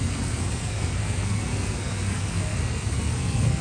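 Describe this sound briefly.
Steady low rumbling outdoor noise with a hiss over it, even throughout, with no distinct events standing out.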